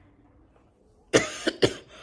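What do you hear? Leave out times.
A sick woman coughing, whose illness comes with fever and cough.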